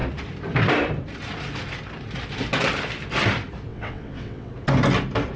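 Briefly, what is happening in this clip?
Kitchen clatter: a string of irregular knocks and bangs as cookware and kitchen things are handled at a gas stove.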